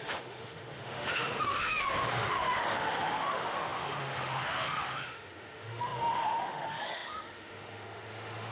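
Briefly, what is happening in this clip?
Car engines running on the road.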